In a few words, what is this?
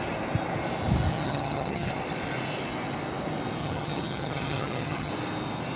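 wind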